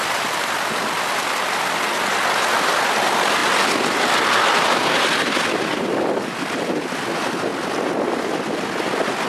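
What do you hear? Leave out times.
Floodwater of the Cache La Poudre River rushing across a road: a steady rush of moving water that swells and eases a little.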